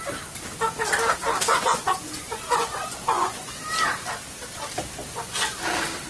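Chickens clucking on and off, with a few sharp knocks from a wooden chair being moved on a workbench.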